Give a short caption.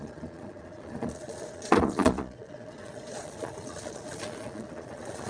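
Knocks and splashes around a small wooden fishing boat at its mooring, over a steady faint engine hum.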